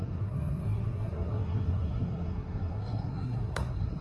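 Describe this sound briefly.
Steady low rumble of traffic noise.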